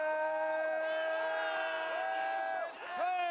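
A man's voice holding one long drawn-out note for about three and a half seconds, a ring announcer stretching out the winner's name, with short shouts from other voices over it and a burst of shouting near the end.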